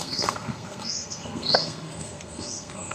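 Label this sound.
bird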